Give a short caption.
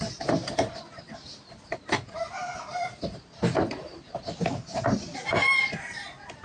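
Wooden boards knocked and shifted on a tabletop in short sharp clicks and taps.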